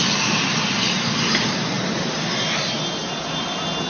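Steady hissing rush of a burning LPG-fuelled car fire, loudest at first and easing slightly, with a faint high whine in the second half.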